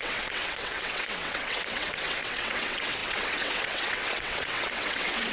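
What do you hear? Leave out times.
Audience applause, many hands clapping steadily.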